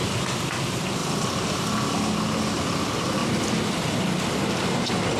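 Steady hum of street traffic, with a few faint clicks.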